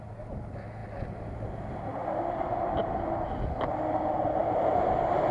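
Off-road pickup truck's engine working under load as it churns through deep mud ruts, growing steadily louder as the truck approaches.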